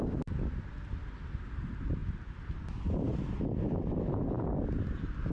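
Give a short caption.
Wind buffeting the microphone: a loud, low rush of noise that swells and dips with the gusts.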